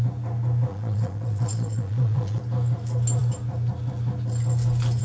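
A steady low drone with a light, irregular jingling and rustling on top, as a performer dances in a deer-skin costume with a stag's head.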